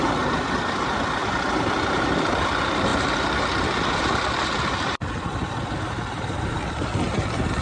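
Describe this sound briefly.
Motorcycle on the move.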